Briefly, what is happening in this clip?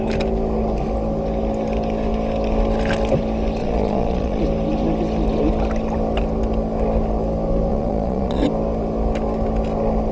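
A boat's motor running steadily, a constant low hum, with a few short knocks and clicks from handling the fish and gear over the gunwale.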